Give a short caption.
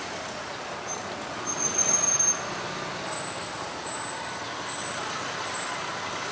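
Engine and road traffic heard from inside a moving auto-rickshaw tuk-tuk, a steady noisy rumble of motor and passing vehicles.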